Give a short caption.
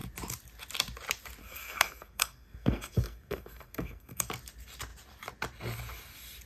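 Photocards being slid into clear plastic binder sleeve pockets.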